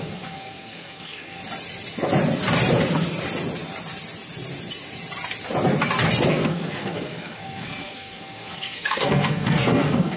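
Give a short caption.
Automatic billet forging line cycling.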